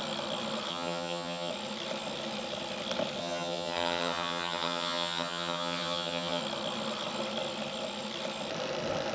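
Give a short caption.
Bicycle riding noise: a steady hum of tyres and drivetrain with wind on the microphone.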